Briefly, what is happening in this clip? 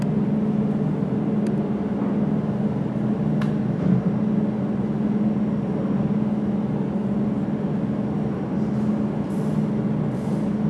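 Steady hum of a jewellery laser welding machine running, with a few short clicks now and then.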